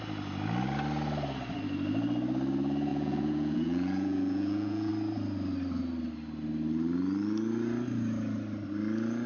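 Off-road buggy's engine revving as it drives off over a dirt track, its pitch climbing and dropping again several times as the throttle is worked and the buggy shifts up.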